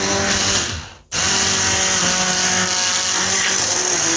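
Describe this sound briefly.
Philips electric stick blender running in a tall beaker, puréeing tomatoes and vegetables for a chilli sauce. It starts with three short bursts.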